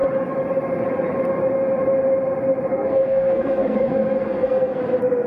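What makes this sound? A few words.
metro train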